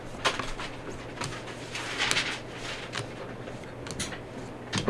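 Trading cards being slid one by one off a hand-held stack, giving a few faint, scattered clicks and a short soft rustle about two seconds in.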